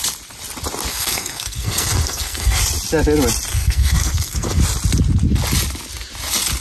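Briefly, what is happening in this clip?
A bunch of dry burning plant being crushed and beaten out against bare rock.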